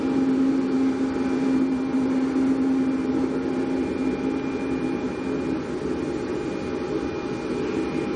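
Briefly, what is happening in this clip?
Cessna 208 Caravan's single turboprop engine at takeoff power as the plane rolls and climbs away.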